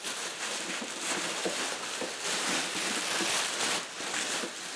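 Plastic bubble wrap crinkling and rustling as it is pulled off a box by hand, a steady crackle dotted with small clicks.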